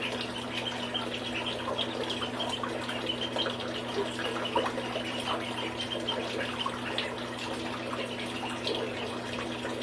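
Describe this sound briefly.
Water running steadily from a tap into a bathtub, a continuous splashing hiss.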